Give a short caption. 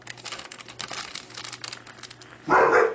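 Plastic heater bag crinkling as it is handled.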